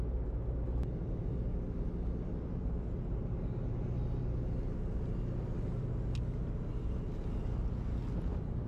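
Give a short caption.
Steady low drone of a fishing boat's engine running at a constant speed, with a few faint clicks.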